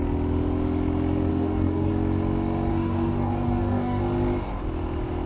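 F.B Mondial Pagani 300 motorcycle engine running under way, its pitch rising slowly as it picks up speed, then dropping suddenly about four seconds in and holding steady.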